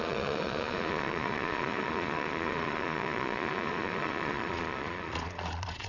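Jetboil gas cooker's propane burner running with a steady hiss. About five seconds in the hiss stops, and near the end hot water is poured from the cooking cup into a foil freeze-dried meal pouch.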